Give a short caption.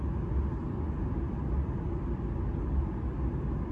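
Cabin noise of a Boeing 737-800 taxiing, heard inside the cabin by the wing.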